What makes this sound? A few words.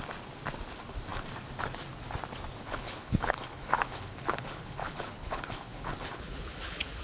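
footsteps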